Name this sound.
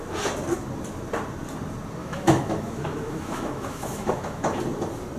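knocks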